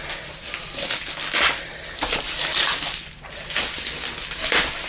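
Plastic bubble-wrap packaging crinkling and tearing as it is cut open with a serrated knife, with a few sharp crackles, the loudest about one and a half seconds in.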